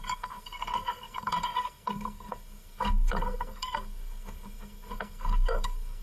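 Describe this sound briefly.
Sharp metallic clicks and clinks of a hand tool being worked at the steering knuckle, around the front ABS wheel-speed sensor's mount.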